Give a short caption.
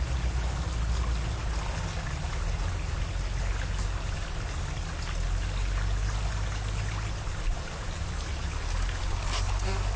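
A small stream trickling, over a steady low rumble, with a few sharp clicks late on.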